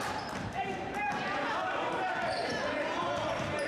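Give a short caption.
A basketball dribbling on a hardwood gym court under a continuous hum of spectators talking in the stands.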